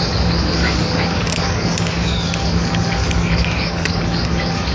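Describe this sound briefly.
Kitten chewing chicken right against the microphone, with scattered wet clicks and smacks of its jaws.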